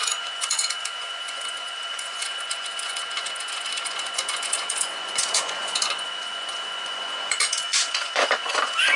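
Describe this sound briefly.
Scattered metallic clicks, clinks and knocks from aluminium intercooler and radiator parts being handled and set down on a workbench, as the intercooler is taken off the radiator.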